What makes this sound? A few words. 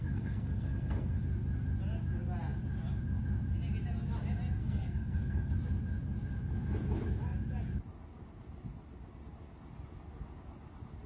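ferry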